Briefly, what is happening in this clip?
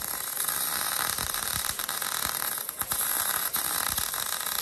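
MIG welder arc crackling steadily as a bead is laid on a steel chassis rail.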